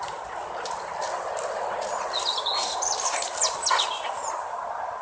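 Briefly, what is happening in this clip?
Outdoor ambience.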